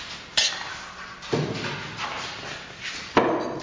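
Knocks and clatter of household objects being handled: a sharp knock about half a second in, a duller thump around a second and a half, and another sharp knock a little after three seconds.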